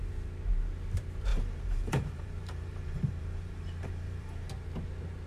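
Plastic trim tool prying at a car door trim panel: a string of short, sharp plastic clicks and taps, the loudest about two seconds in, over a steady low hum.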